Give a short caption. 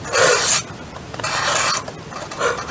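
A black Sharpie marker drawing on a paper sketch pad: a series of short strokes of the felt tip across the paper.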